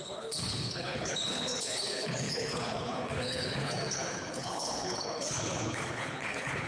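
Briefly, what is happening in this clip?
Sounds of a basketball game in an echoing gym. A ball bounces on the hardwood floor again and again, sneakers give short high squeaks, and players and spectators call out and shout.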